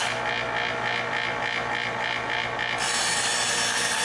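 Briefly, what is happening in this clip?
Chef's Choice electric knife sharpener running with a steady motor hum while a knife blade is drawn through its polishing-stage slot.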